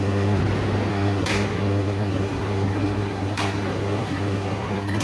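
Steady low hum of industrial sewing machine motors running, with four short sharp clicks spread through at uneven intervals.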